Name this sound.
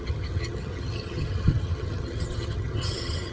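cat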